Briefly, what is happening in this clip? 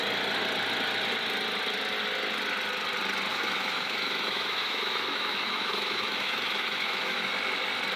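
British Seagull 40 Plus single-cylinder two-stroke outboard motor running steadily in a bin of water, its propeller churning the water.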